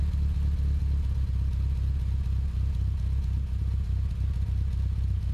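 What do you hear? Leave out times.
Exhaust of a 1965 Morris Mini Cooper 1275S, a twin-carburettor 1275 cc A-series four-cylinder breathing through a three-branch manifold and the original Mk1 silencer, idling steadily.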